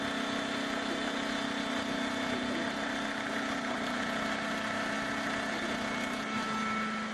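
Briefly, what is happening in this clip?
Five-axis CNC router spindle running steadily while machining a curved wooden torsion handrail, a constant hum with fainter higher whining tones over it.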